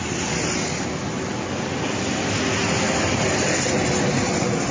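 Road traffic noise: cars and a dump truck passing on the road beside the cyclists, a steady rushing sound.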